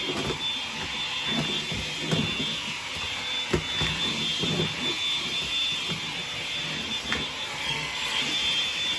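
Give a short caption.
Makita CL108 cordless stick vacuum switching on and spinning up.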